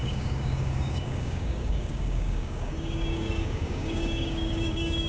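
Tipper truck's engine running as the raised bed dumps its load of sand out through the open tailgate. From about two and a half seconds in, a steady high tone joins it, sounding in three long stretches.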